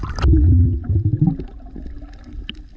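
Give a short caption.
Water gurgling and sloshing close to the microphone, swelling in a few surges, with faint steady high tones behind it.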